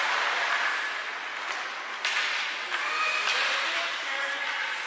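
Hockey rink din of spectators' voices and shouts echoing in the arena, with one sharp crack about two seconds in.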